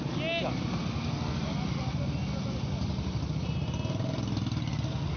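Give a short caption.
Motorcycle engines running as riders work their bikes through deep mud on a broken road, a steady low rumble.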